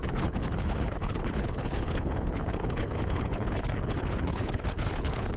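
Wind buffeting the microphone on a fishing boat running fast across open lake water, with the boat's motor underneath and frequent small knocks as the hull meets the chop.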